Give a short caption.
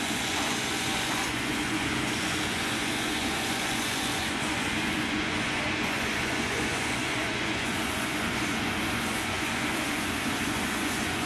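Sole-finishing sanding machine running steadily, making a continuous rushing noise as a boot's rubber lug sole is ground against its sanding wheel.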